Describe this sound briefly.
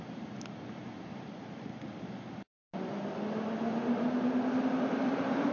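EU07 electric locomotive hauling a container train as it runs in: a steady rumble.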